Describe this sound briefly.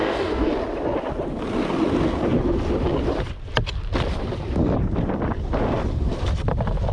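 Snowboard sliding and scraping over chopped-up groomed snow at speed, a steady rushing scrape mixed with wind buffeting the action camera's microphone.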